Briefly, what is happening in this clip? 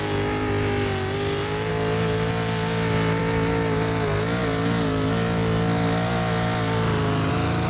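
Supercharged engine of a mini-rod pulling tractor revving up and running at full throttle under load as it drags a weight-transfer sled, its pitch wavering.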